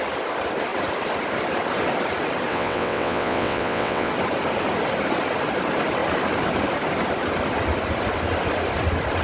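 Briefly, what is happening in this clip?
Steady rain falling on trees and garden foliage, with low rumbles now and then.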